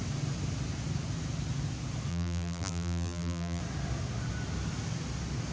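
Steady outdoor background noise, a low rumble with a hiss over it, and one sharp click about two and a half seconds in.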